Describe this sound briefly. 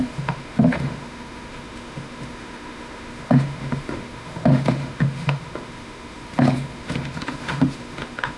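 Hands pressing and tapping Play-Doh into a hard plastic toy mould, making irregular knocks and clicks on the plastic.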